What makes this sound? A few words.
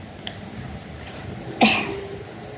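cough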